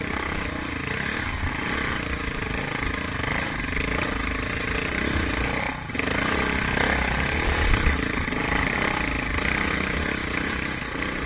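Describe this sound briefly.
Single-cylinder dual-sport motorcycle engine running under load as the bike climbs a rocky dirt trail, heard through a helmet camera.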